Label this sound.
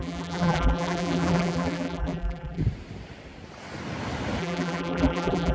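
waves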